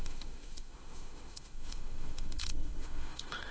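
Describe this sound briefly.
Small clicks, taps and scrapes of a plastic spudger and fingers handling a small circuit board.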